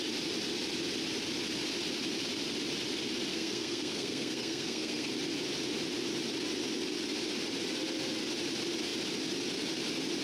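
Steady drone of a Lockheed C-130T Hercules's four Allison T56 turboprop engines and propellers, heard inside the cargo hold.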